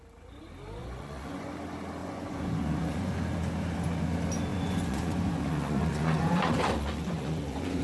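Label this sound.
skid steer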